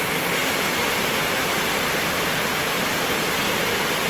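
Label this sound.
rain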